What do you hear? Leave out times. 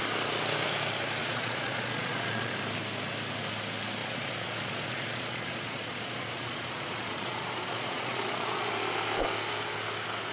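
Heavy diesel tanker truck's engine labouring slowly up a steep grade: a low, steady drone under a sustained high whine, easing off gradually as the truck pulls away.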